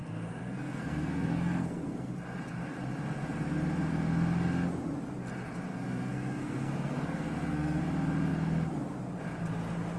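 1988 Land Rover 90's 2.5-litre turbo-diesel four-cylinder heard from inside the uninsulated cabin, pulling hard through the gears. The engine note dips briefly three times as the gears are changed, then builds again.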